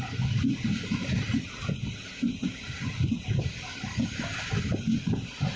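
Passenger train on the move: a steady rushing noise with irregular low knocks and rattles from the coach.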